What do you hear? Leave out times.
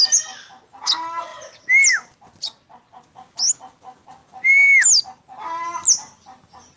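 Male olive-backed sunbird (sogon) singing.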